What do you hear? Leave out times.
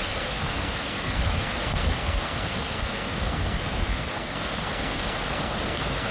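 Heavy rain falling steadily on the leaves of a large tree.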